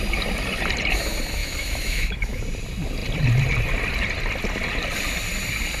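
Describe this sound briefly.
Scuba diver breathing through a regulator underwater.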